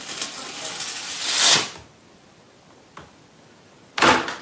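Aquarium siphon tube drawing water and air, a hissing slurp that swells and then cuts off about two seconds in. A faint click follows, then a sharp knock near the end.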